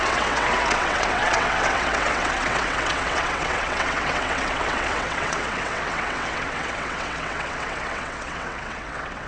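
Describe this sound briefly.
An audience applauding.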